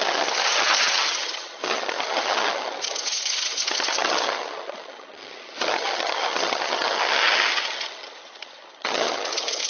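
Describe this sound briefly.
Fireworks and firecrackers banging and crackling without let-up, loud and coming in waves.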